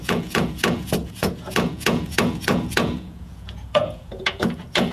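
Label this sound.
hammer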